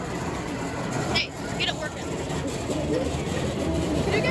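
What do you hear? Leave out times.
Indistinct voices over a steady low rumble.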